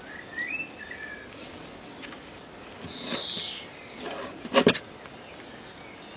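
Chef's knife slicing through a grilled pork neck steak on a plastic cutting board: a short scraping rasp near the middle, then two sharp knocks as the blade meets the board about four and a half seconds in. A bird chirps briefly about half a second in.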